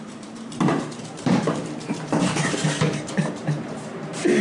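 Hollow plastic wiffle ball bat knocking and clattering against the floor and walls as a dog carries it about, with four or so sharp knocks among smaller bumps.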